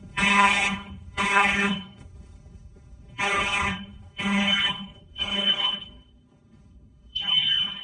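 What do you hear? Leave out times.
FCI mechanical fire alarm horns blaring in the temporal-three evacuation pattern.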